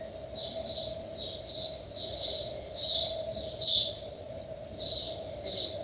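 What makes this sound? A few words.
pencil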